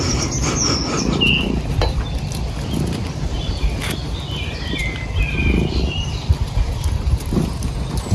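Puppies and a cat play-wrestling on flagstones: soft scuffling, pattering paws and small knocks, getting louder near the end, with a few faint high chirps now and then.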